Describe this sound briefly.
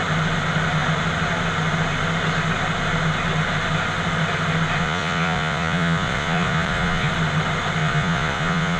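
ATR 72-600's Pratt & Whitney PW127 turboprop engines and six-bladed propellers, with airflow, making a steady drone inside the cockpit in flight. A strong low hum runs under an even rushing noise, with no change in pitch or level.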